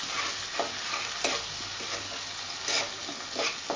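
A wooden spatula stirring and scraping a spice paste of tomato and ground spices as it fries in oil in a nonstick kadai. A steady sizzle runs under a few irregular scraping strokes.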